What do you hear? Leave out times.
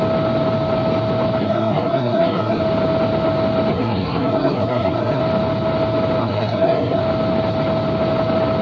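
Steady in-flight cabin noise of a Boeing 777-300 at the window seat: an even rush of air and engine noise with a steady high-pitched hum running through it.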